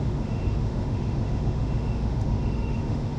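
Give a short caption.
Heavy Isuzu diesel truck engine running and pulling away.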